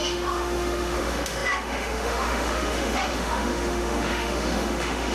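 Steady low drone and constant hum of the blower that drives an air-tube ball exhibit, with children's high voices calling over it throughout.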